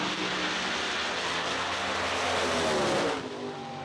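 Two drag race cars running at full throttle down the strip, a loud engine noise whose pitch climbs before it drops away sharply a little past three seconds in. Spectators then yell and whistle.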